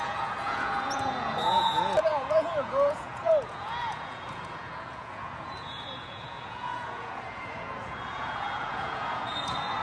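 Athletic shoes squeaking on a hardwood volleyball court, a quick run of short squeaks about one and a half to three and a half seconds in, over the steady crowd chatter of a large hall.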